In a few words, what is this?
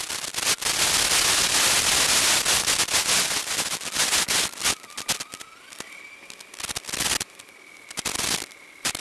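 radio static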